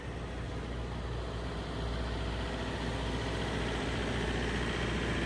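City street traffic with a heavy vehicle's engine running close by, growing louder about two seconds in.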